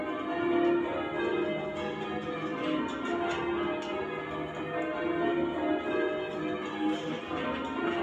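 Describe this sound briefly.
Bristol Cathedral's ring of eight church bells (21 cwt tenor, tuned to E-flat) being rung full circle in change ringing. The strikes follow one another steadily, each bell sounding in turn, the tones overlapping and ringing on.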